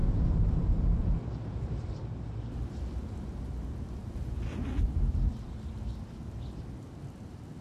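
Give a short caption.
Layered film sound-design ambience: steady rain and cars going by, which come in several loud, low swells, with wind and added whoosh-like texture effects.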